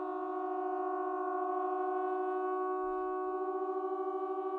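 Three trombones holding soft, sustained chords, one voice moving to a new pitch while the others hold. Toward the end two closely pitched notes beat against each other in a steady wobble.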